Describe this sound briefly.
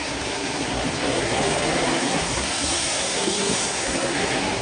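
Ocean surf churning and washing against rocks.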